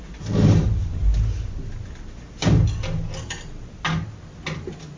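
Cordless drill/driver running in a few short bursts as bolts are backed out of an old Sony radio's case, with small clicks of handling in between.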